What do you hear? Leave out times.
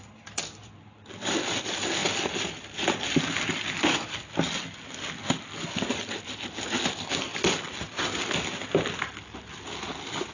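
Black plastic parcel wrapping and packing tape crinkling and tearing as the parcel is opened by hand.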